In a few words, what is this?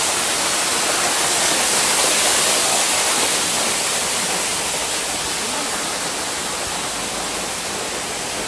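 waterfall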